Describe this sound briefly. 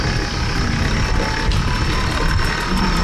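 Low, uneven rumble of wind buffeting the microphone, with a faint steady high-pitched tone in the background.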